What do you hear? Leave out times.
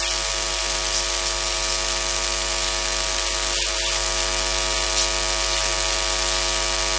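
Steady electrical mains hum and buzz, a stack of constant tones, typical of a ground-loop or interference hum on the audio line, which masks any speech.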